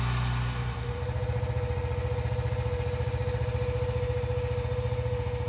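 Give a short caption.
Honda petrol engine driving a 3,600 PSI pressure washer, running at a steady speed while water jets from the lance.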